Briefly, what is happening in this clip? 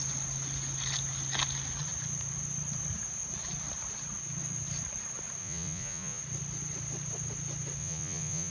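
An insect, likely a cricket, trilling steadily at one high pitch, with a low steady hum underneath and occasional faint rustles.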